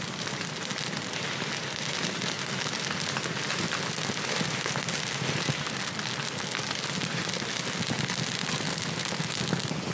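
Small fire of freshly lit split kindling crackling: many quick, irregular snaps and pops over a faint hiss.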